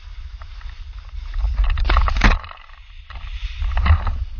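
Skis scraping and carving over packed snow, with steady wind rumble on the microphone. There is a louder scrape about two seconds in and another near four seconds.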